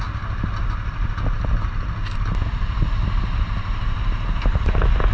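Underwater sound picked up by a camera in its waterproof housing: a steady low rumble of moving spring water, with a few faint clicks scattered through it.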